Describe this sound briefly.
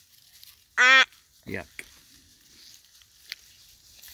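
A short high-pitched whoop from a voice, loudest early on.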